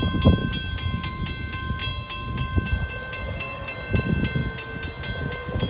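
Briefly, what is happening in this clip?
Railroad grade-crossing warning bell ringing with rapid, evenly spaced strikes, signalling the crossing is activated for an approaching train, over a low uneven rumble.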